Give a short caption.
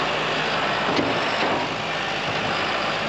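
John Deere 5090E tractor's four-cylinder diesel engine running under load as its front loader bucket pushes into a pile of dead tree wood, with scattered cracks and knocks from the wood.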